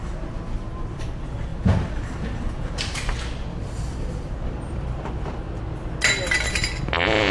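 A handheld fart-noise prank device (the original Sharter) playing loud, wet fart sounds in several short bursts, the longest and loudest a buzzy one of over half a second near the end.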